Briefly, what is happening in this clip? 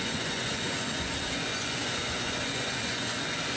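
Ridgid 10-gallon wet/dry shop vacuum with a 6-peak-horsepower motor, running steadily while its hose cleans carpeted stairs: a rush of air with a steady high whine, broken by a few brief knocks.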